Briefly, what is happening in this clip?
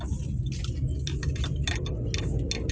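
Inside a 4x4 driving slowly along a snow-covered forest track: a steady low engine and tyre rumble with frequent small clicks and rattles from the cabin.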